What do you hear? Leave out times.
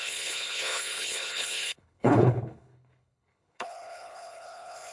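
Workshop tool sounds in stages. First, quiet handling.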